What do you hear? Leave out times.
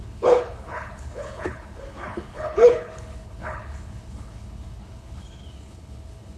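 A dog barking.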